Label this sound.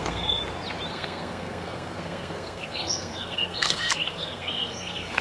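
birds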